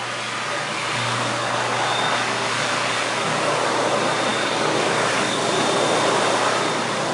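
Wall-mounted high-speed hand dryer blowing hard: a loud, steady rush of air with a thin high whine running through it.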